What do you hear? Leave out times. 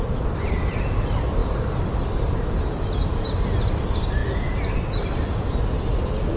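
Woodland birds calling: thin, high songbird notes and quick falling whistles throughout.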